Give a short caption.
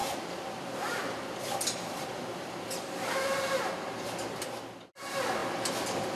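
Doosan PUMA TW2100M-GL twin-spindle turning center and its gantry loader running: a steady mechanical hum with scattered clicks and short rising servo whines.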